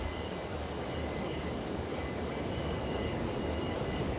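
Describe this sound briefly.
Ocean surf breaking on a sandy beach, a steady, even roar of waves.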